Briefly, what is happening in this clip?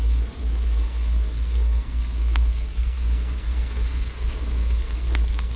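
Steady low rumble of wind and movement buffeting the microphone of a camera carried on a run, with a few faint clicks.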